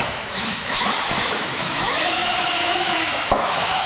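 RC monster truck motors whining over a steady high hiss, with a knock near the start as the flipped truck is set back down on the concrete floor and another sharp knock near the end.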